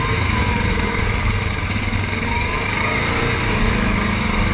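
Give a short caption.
Yamaha Grizzly 700 ATV's single-cylinder engine running at low speed while crawling over rocks, its pitch rising and falling as the throttle is thumbed on and off.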